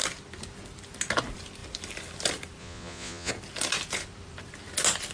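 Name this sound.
slime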